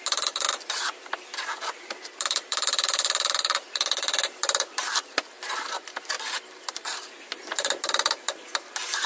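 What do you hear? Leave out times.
Bricklaying by hand: a steel trowel scraping and tapping mortar and hollow clay bricks in irregular, sharp scrapes and clicks.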